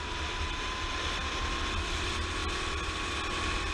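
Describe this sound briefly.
Honda four-stroke single-cylinder kart engine running at speed on track.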